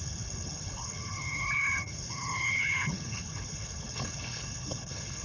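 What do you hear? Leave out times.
Baby long-tailed macaque giving short, plaintive coo calls that rise and fall, about a dozen times, often two in quick succession: an infant's lost call for its mother. A steady high insect drone runs underneath.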